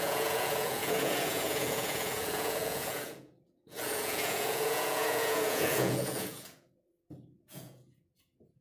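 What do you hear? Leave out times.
Power drill with a hole saw cutting a round hole through a wooden panel.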